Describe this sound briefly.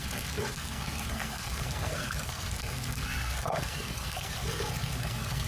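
Shallow rocky river flowing and trickling steadily, with a few short sharp splashes from wading in the water.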